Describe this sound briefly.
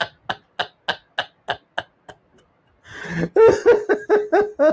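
A person laughing: a long run of short rhythmic laugh pulses.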